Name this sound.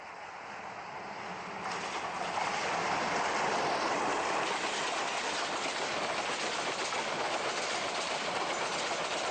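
passenger train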